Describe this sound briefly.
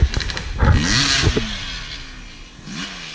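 Yamaha YZ250 two-stroke dirt bike revving up and down again and again as it climbs over logs, getting louder as it comes closer.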